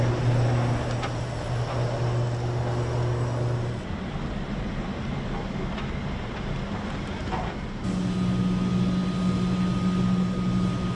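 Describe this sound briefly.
Steady low hum of heavy machinery at a steel plant, shifting in pitch and level several times.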